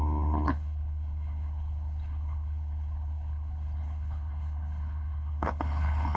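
Steady low mains hum from the amplifier and loudspeaker setup. A buzzier tone cuts off with a sharp click about half a second in, and a cluster of crackling clicks comes near the end as the speaker connections are changed.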